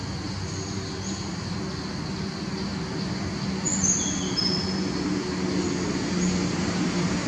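Steady outdoor background hum, growing slightly louder toward the end, with a few short high bird chirps about half a second in and again around three and a half to four and a half seconds in.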